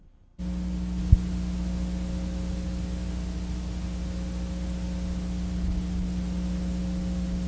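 Steady tape hiss and electrical hum from VHS playback, switching on suddenly about half a second in, with a single sharp click just after.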